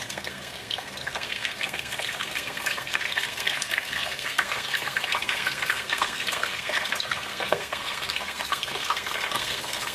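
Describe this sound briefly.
Raw chicken pieces frying in hot oil in a frying pan: a steady sizzle full of crackling pops.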